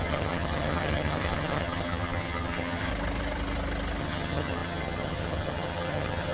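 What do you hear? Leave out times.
Nissan Cabstar truck's diesel engine idling steadily.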